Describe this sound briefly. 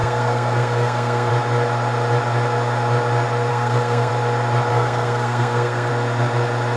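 Scotle IR360 BGA rework station running a reflow profile in its preheat stage: the hot-air blower and cooling fans give a steady whir over a low hum.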